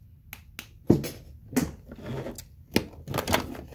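Handling noise: a run of about eight sharp clicks and knocks at uneven intervals, with a short rustle in the middle, as small objects and the recording device are handled close to the microphone.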